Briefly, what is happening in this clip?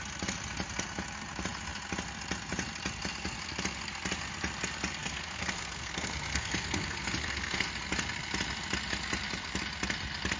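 BMW R42 500 cc side-valve flat-twin engine running steadily at idle. The engine has been freshly rebuilt and is running again after some fifty years laid up.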